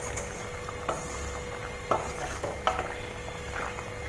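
Spatula stirring a thin tamarind-and-okra gravy in a kadai, with four faint taps and scrapes against the pan about a second apart.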